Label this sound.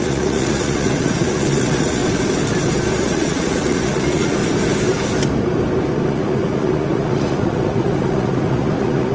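welding arc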